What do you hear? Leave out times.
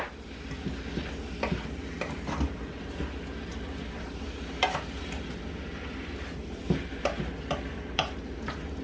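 A spoon stirring chunks of chicken and broccoli in a pan, with irregular scrapes and knocks against the pan, over a steady sizzle of the food cooking.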